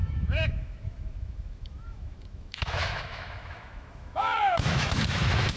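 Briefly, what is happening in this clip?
Reenactment field cannon firing blank black-powder charges.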